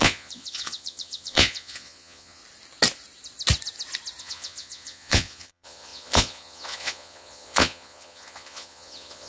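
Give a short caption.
Machete chopping into the base of a young tree trunk.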